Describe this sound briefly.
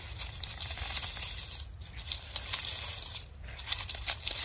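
Dry leaves and twigs crackling and rustling as a hand rakes and gathers them from the forest floor, in bursts with brief pauses.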